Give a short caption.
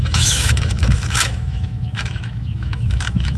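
Hands handling a DIY fish trap: irregular scraping, rustling and clicking of plastic netting against PVC pipes and mesh as it is adjusted, over a steady low rumble.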